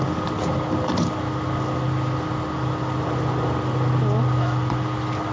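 A steady low machine hum, with two light knocks, one about half a second in and one about four and a half seconds in, and faint voices in the background.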